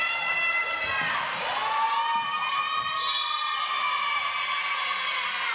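Group of girls' voices cheering and yelling in the gym, in long high-pitched held calls: three drawn-out yells, the last lasting about three seconds.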